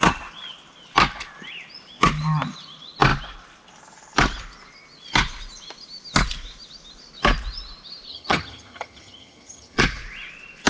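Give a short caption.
Firewood being chopped by hand.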